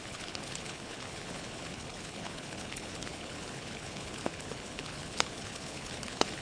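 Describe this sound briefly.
Steady rain pattering on a window, with sharp, irregular pops and crackles of a wood fire scattered through it.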